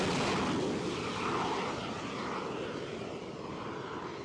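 Jet engine of an X-47B unmanned flying-wing aircraft climbing away just after a carrier catapult launch: a steady rushing jet noise that slowly fades as it draws off.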